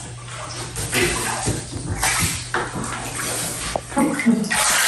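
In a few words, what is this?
water splashing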